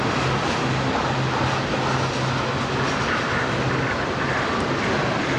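A freight train of loaded tank cars rolling past steadily. The wheels make a continuous rumble on the rail, with a steady low hum underneath.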